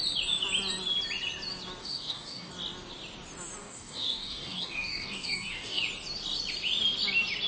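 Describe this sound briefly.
A dense chorus of small birds chirping and twittering, many short high calls overlapping without a break.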